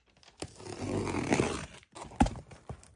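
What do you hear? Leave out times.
A cardboard shipping box being opened and handled.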